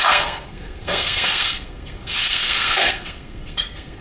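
Plastic packing material rustling and crinkling as it is handled, in three bursts of under a second each, with a light knock near the end of the last one.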